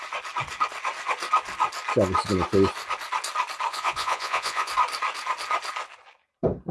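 Ice rattling inside a cocktail shaker as a drink is shaken hard: a fast, steady rattle that stops about five and a half seconds in.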